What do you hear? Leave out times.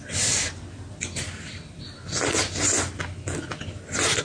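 Ramen noodles slurped and chewed close to the microphone: several noisy slurps.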